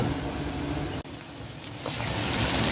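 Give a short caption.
Chopped onions sizzling in hot oil in a metal kadhai.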